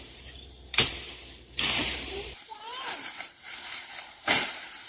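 Four sharp knocks or strikes: two a second apart at the start, a third just before two seconds in with a longer, noisier tail, and a fourth near the end. A faint wavering call sounds in between.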